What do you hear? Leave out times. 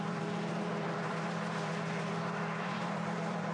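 A steady mechanical hum held at one constant pitch, with no change in level or speed.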